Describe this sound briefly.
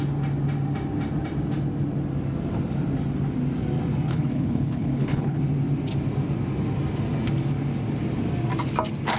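An engine runs steadily with a low hum.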